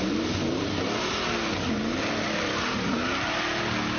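Off-road 4x4's engine revving up and down several times under load as it drives through mud, its pitch rising and dipping about once a second.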